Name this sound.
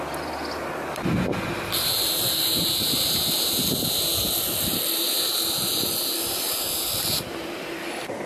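insect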